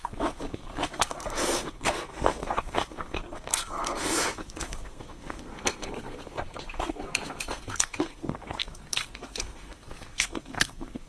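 Close-miked chewing of a mouthful of meat and rice, with many sharp wet mouth clicks and bites.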